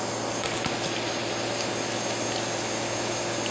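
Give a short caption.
Steady background hum and hiss, with a few small sharp clicks as grapes are plucked off the bunch's stems.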